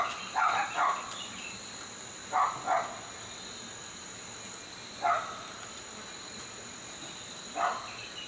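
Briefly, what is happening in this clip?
Steady high-pitched chirring of crickets, with a scatter of short scrapes from enamelled copper wire being pulled and pressed into the slots of a generator stator during rewinding.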